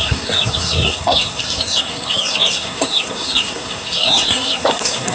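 Birds peeping and chirping: a steady stream of short, high, quickly falling notes, several a second, with a couple of sharp clicks near the end.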